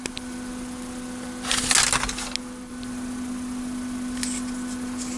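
Steady electrical mains hum with a short burst of clicks and clatter about two seconds in, the loudest sound.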